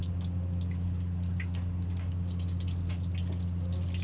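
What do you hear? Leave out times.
Bhatura dough deep-frying in a large kadai of hot oil: a continuous crackling sizzle with scattered pops, over a steady low hum.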